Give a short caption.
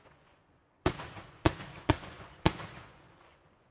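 Aerial firework shells bursting in a display.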